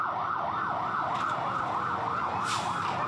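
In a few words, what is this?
fire truck siren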